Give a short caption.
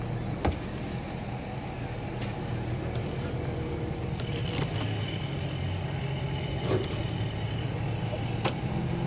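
Yamaha 250 SHO V6 four-stroke outboard idling steadily while the boat is backed off its trailer into the water.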